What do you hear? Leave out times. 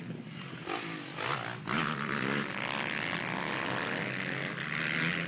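Several motocross dirt bikes running on a track, their engines revving up and dropping back as riders accelerate, shift and roll off over the jumps. The engine notes overlap, with a few sudden louder moments through the stretch.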